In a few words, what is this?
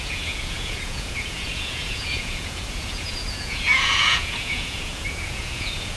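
goat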